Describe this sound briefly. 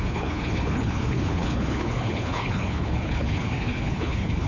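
Diesel engine idling with a steady low rumble.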